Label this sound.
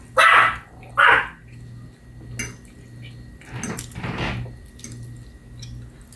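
dog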